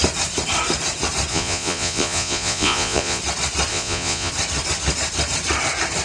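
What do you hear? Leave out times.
Hand-drill friction fire: a burdock spindle spun back and forth between the palms, grinding into a willow hearth board with a fast, steady rubbing.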